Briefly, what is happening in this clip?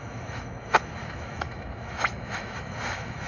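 Tecsun PL-330 shortwave receiver tuned to 9700 kHz, giving a faint steady hiss over a low hum.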